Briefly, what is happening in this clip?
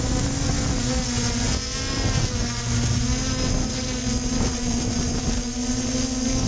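Electric motors and propellers of a small radio-controlled camera drone running, a steady buzz with a high whine whose pitch shifts now and then as it manoeuvres.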